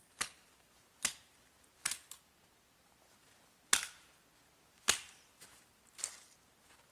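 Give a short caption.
Dead, dry lower branches of a conifer being snapped off by hand.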